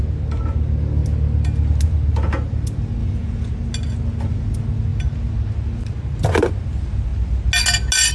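Grilled vegetables being served onto a ceramic plate: light taps and clicks of tongs on the plate, then two sharp ringing clinks of a metal fork against the plate near the end, over a steady low hum.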